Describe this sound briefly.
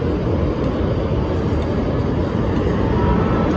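Steady city street traffic noise, a low even rumble of cars and street activity.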